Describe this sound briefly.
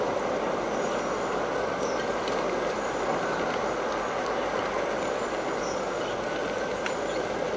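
Steady rushing noise of stormy weather, wind and rain, with faint short high chirps now and then.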